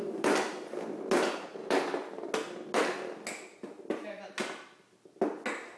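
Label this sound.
hockey stick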